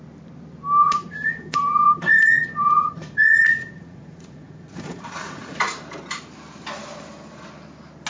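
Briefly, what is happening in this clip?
A person whistling short, pure notes, mostly alternating between a lower and a higher pitch, with now and then a quick rising slide.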